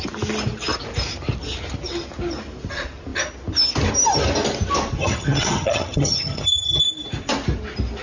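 A dog whimpering in short, high-pitched squeaks, with scattered knocks and rustles as it moves about. A brief, steadier squeak comes about six and a half seconds in.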